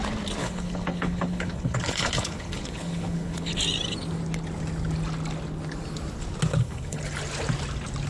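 Clicks, rattles and knocks of a just-caught fish being handled and unhooked on the rocks, with one sharp knock about six and a half seconds in. Under them runs a steady low motor hum that slowly drops in pitch.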